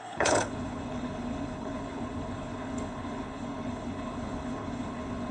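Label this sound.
knife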